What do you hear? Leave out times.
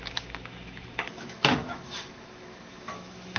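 Microwave oven running with a steady hum, over sharp knocks and clatter of bowls and utensils.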